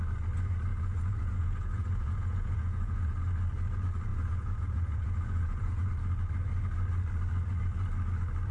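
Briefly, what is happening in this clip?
Boat's outboard motor idling steadily with a low hum.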